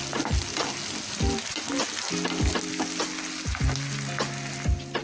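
Onions, curry leaves and ginger-garlic paste sizzling in hot oil as a wooden spatula stirs them, with many short clicks and scrapes of the spatula against the pan. A low steady hum comes and goes beneath it.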